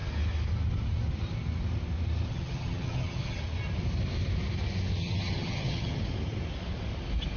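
Road traffic noise: a steady low rumble of passing vehicles.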